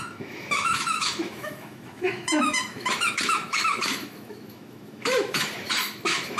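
Squeak toy squeaking in several quick runs of short squeaks, squeezed in a terrier's jaws as he tries to bark with it held in his mouth.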